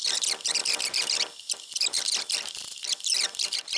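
Ratcheting wrench backing out a small bolt: runs of rapid, high-pitched ratchet clicks in bunches, with short pauses between strokes.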